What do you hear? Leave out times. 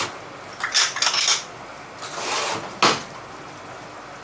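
Kitchen clatter of a small bowl and ladle.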